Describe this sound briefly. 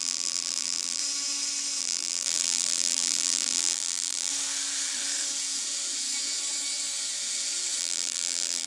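High-speed rotary tool (Dremel-type) spindle of a homemade scrap-built CNC mill running at a steady high whine while cutting into the workpiece.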